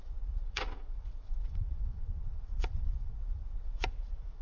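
A kitchen knife knocking sharply on a cutting board three times while cutting vegetables: once about half a second in, then around two and a half and three and a half seconds in. A steady low rumble, like wind on the microphone, runs underneath.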